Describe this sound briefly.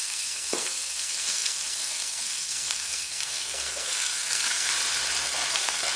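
Sliced cabbage frying in hot oil.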